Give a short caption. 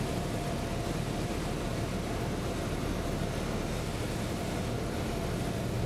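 Aircraft engine and airflow noise heard inside the cockpit on final approach, a loud steady noise.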